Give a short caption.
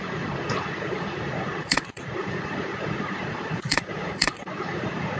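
Three sharp computer mouse clicks over a faint steady hiss.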